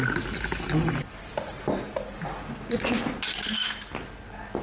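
Teaspoons and glassware clinking against tea glasses, saucers and small glass dishes on a table: scattered light clinks, with a quick run of them about three seconds in.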